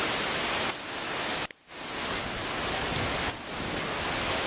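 Heavy hurricane rain pouring down on trees, a steady loud hiss, which cuts out for a split second about one and a half seconds in.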